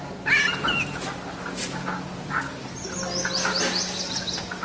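A dog giving a short high cry about half a second in, then a quick run of high chirps from a bird near the middle.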